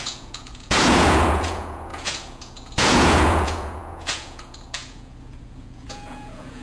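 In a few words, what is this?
shotgun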